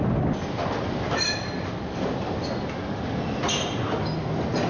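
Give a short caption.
Car body-shop assembly line with industrial robots at work.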